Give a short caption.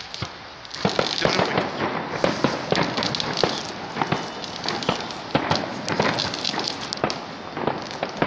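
Fireworks display: aerial shells bursting and crackling.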